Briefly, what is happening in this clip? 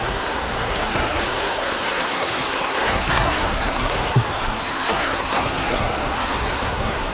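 River ice drift during spring breakup: a steady wash of moving water and floating ice floes, with occasional sharp crunches and knocks as floes strike and grind against each other.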